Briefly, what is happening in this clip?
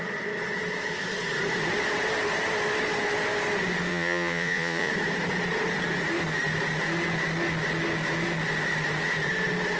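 Dirt modified race car's engine heard from inside the cockpit, running hard at racing speed, its pitch rising and falling as the throttle comes on and off.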